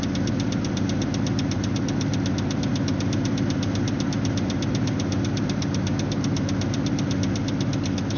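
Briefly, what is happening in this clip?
Diesel engine of a Terex 160-2 mobile crane running steadily with a hard, knocking note while the crane lowers a suspended load.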